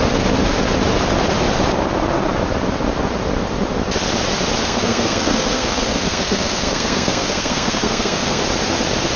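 Steady static-like noise hiss spread evenly from low to high. About two seconds in, the top end drops away for roughly two seconds, then returns.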